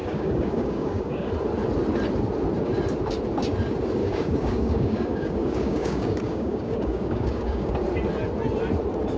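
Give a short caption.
Narrow-gauge light railway train running steadily, heard from aboard a carriage: a continuous rumble of the running gear with the wheels clicking over the rail joints.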